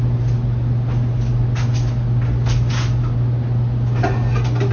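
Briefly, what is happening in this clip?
Kitchen clatter of pots, pans and utensils: scattered knocks and clinks.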